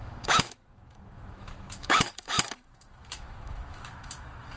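Airsoft gun shots fired close by: three loud, sharp pops, the last two close together, with fainter clicks and pops in between.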